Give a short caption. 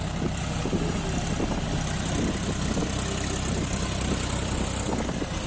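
John Deere 5105 tractor's three-cylinder diesel engine running steadily under load, pulling a fully loaded trolley of soil.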